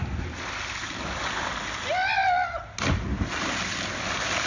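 A person jumping from a diving tower hits the pool with a loud splash, followed by the wash of churning water. A short shout comes about two seconds in, and a second heavy splash about three seconds in.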